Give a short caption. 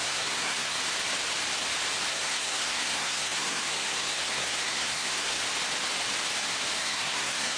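Waterfall in full flow after heavy rain: a steady, loud rush of falling water.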